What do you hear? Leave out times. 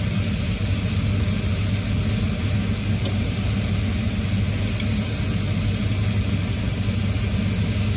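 Chicken pieces and whole spices frying in oil in a nonstick frying pan, a steady sizzle as the spices toast.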